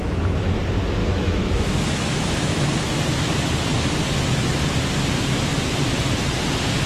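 Steady rushing roar of a waterfall pouring into a pool. About one and a half seconds in, the sound turns brighter and hissier.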